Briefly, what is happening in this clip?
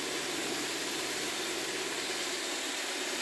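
iRobot Roomba 660 robot vacuum running: a steady hum from its vacuum motor and spinning brushes.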